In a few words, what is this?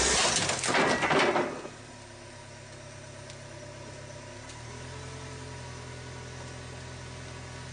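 pickup truck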